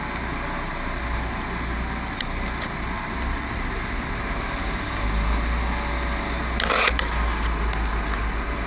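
Steady low rumble of road traffic in a narrow village street. A single sharp click comes about two seconds in, and a short burst of loud crackles about six and a half seconds in.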